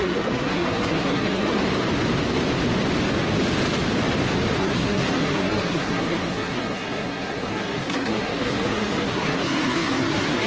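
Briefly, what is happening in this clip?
Sea surf breaking against a rocky volcanic shoreline.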